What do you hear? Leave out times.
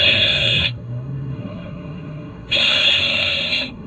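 Breathing through an oxygen mask at a constant rate.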